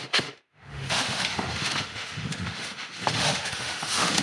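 A few quick sharp clicks, then rough rushing noise with low swells from wind and movement on an action camera's microphone, which cuts off suddenly near the end.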